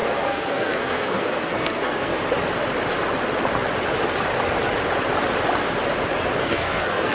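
Steady rushing of flowing river water, with a few faint clicks.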